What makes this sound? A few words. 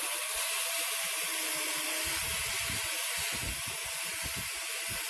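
angle grinder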